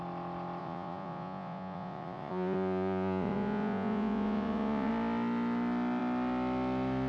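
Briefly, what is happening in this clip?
Suzuki Hayabusa inline-four motorcycle engine in a Raptor R kit car, heard onboard at speed. Its note falls slowly and runs quieter while the car slows off the throttle.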